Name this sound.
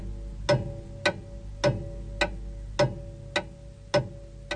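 clock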